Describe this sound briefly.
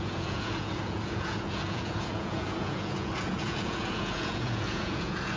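Small line-following robot's geared DC motors whirring steadily as it drives along the track, with one constant tone over a low hiss and a few faint taps.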